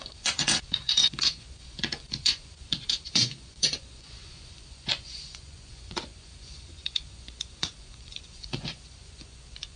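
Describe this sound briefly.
Small plastic parts of an SMP Gaoking model kit being handled and put down on a wooden floor, and pieces being clicked together.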